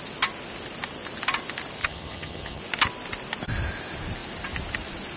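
Steady high-pitched chorus of forest insects, with a few sharp clicks and some low rumbling in the second half.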